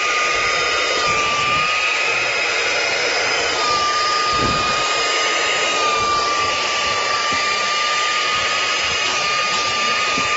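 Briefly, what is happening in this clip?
Carpet extractor's vacuum motor running with a steady high whine while its upholstery hand tool is drawn over a cloth car seat, with low rushing swells from the suction.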